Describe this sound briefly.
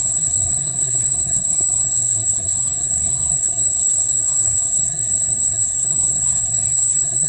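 Steady, unbroken high-pitched insect chorus over a low rumble.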